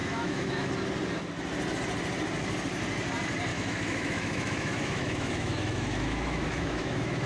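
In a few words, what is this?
engine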